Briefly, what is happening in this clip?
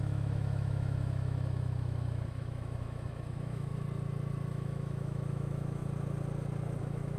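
Yamaha XSR 155 motorcycle's single-cylinder four-stroke engine and exhaust on the move. It runs at a steady note.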